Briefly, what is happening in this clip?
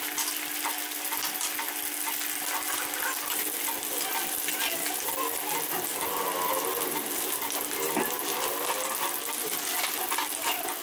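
Sliced onions frying in oil in an aluminium kadai, being browned toward golden: a faint, steady sizzle with scattered fine crackles.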